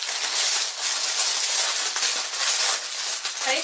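Cellophane bag crinkling steadily as it is handled, with a short bit of speech near the end.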